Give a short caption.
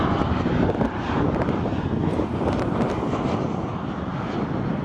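Delta Boeing 737-800 jet on final approach passing close overhead, its CFM56 turbofan engines running at approach power.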